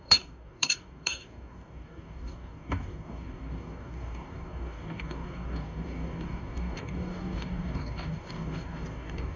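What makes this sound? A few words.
frying, dishes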